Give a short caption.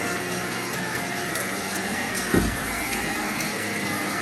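Vacuum cleaner running steadily over a rug.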